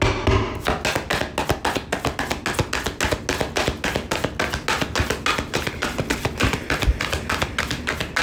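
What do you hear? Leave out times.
A deck of tarot cards being hand-shuffled.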